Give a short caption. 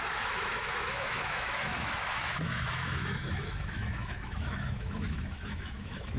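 Floodwater rushing and spraying against a car as it and passing vehicles wade through a flooded road in heavy rain, heard from inside the car over a low engine rumble.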